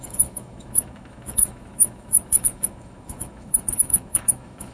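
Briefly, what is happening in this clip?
A marker squeaking on a glass lightboard as words are handwritten: many short, high squeaks in quick, irregular succession.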